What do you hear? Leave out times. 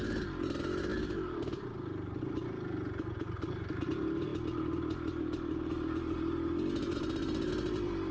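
Dirt bike engine running while riding, its revs rising and falling continually with the throttle, with frequent rattling knocks.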